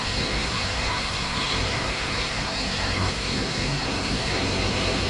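CNC engraving machine's spindle motor running steadily as its bit engraves plywood: an even whir with a faint high whine.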